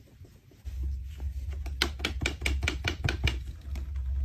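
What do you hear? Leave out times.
Palette knife scraping and tapping oil paint on a palette.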